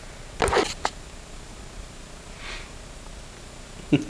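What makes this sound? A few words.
impact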